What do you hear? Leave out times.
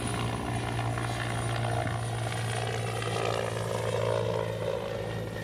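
Bell 412 twin-engine helicopter in flight just after takeoff, its four-bladed main rotor and turbines running steadily.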